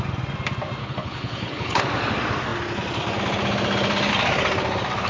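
A motor vehicle's engine running steadily, with one sharp click about two seconds in.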